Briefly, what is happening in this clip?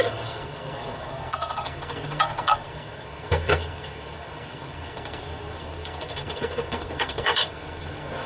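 Small hammer tapping small nails into a wooden cage frame to fasten the wire mesh.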